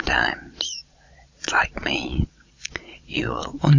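A man's whispered speech in short phrases, with a few small clicks between them.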